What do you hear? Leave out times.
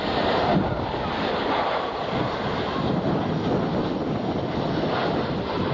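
Strong, gusty wind buffeting the microphone, a loud rushing rumble, with the jet engine noise of landing airliners mixed into it.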